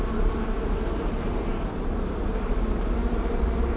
Pirovac, Makirina Hill, Kroatien - Bees on Ivy
Walking on Makirina hill. On a stone wall covered with blooming ivy a swarm of bees gathered. In the background some birds, crickets and a barking dog.